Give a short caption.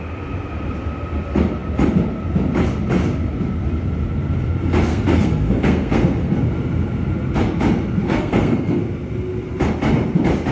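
Seoul Subway Line 1 electric train rolling over a rail joint: its wheels strike the joint in quick clusters of clacks as each pair of bogies crosses, over a steady rumble and a faint high whine.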